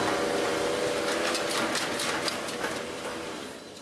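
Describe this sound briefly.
Semi-truck's diesel engine running and changing pitch as it backs up.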